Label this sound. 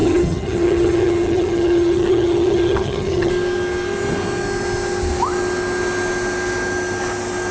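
shop vacuum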